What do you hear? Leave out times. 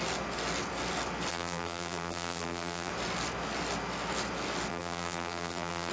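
Pen scratching on paper as a plastic spirograph gear wheel is rolled around inside its toothed ring.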